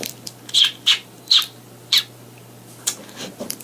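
Four short, high kissing smacks made with puckered lips, each about half a second apart. A fainter smack or click follows about three seconds in.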